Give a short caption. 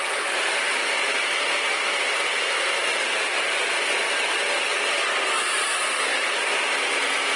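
Hand-held hair dryer blowing steadily.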